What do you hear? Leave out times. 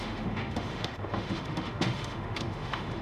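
Gloved hands squelching and turning marinated raw chicken legs in a stainless steel pan, with scattered clicks and knocks against the metal over a steady hum.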